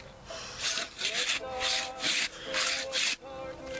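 Cross-cut handsaw sawing through a fallen log: about six rasping strokes, roughly two a second, that start about a second in and stop shortly before the end.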